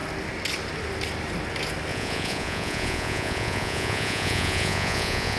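Street traffic: a passing car's engine and tyre noise swells about three and a half seconds in and eases off again, over a steady hum of town traffic.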